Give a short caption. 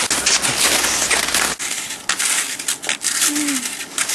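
Cross-country skis and poles crunching and scraping on hard, cold snow, with an irregular run of clicks and crackles.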